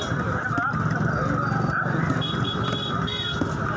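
Busy fish market din at a steady level: many voices talking and the engines of passing vehicles.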